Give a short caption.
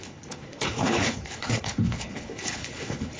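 Cardboard shipping case being handled on a table: short rubbing and scraping.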